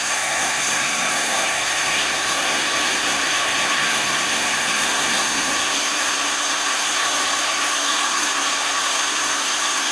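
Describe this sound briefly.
Cordless drill with a twist bit boring a rivet hole through the boss of a steel tong half clamped in a vise.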